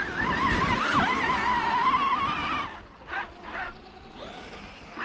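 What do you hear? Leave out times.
Electric motor and drivetrain of a Traxxas RC monster truck whining as it is driven through snow, the pitch rising and falling with the throttle.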